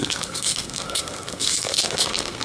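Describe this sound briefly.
A foil Yu-Gi-Oh booster pack wrapper being torn open and crinkled, with irregular crackles, rustles and sharp clicks as the pack and its cards are handled.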